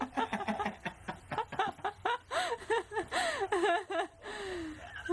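People laughing loudly in quick, rapidly rising and falling giggling bursts. Near the end the laughter gives way to one long, drawn-out vocal note.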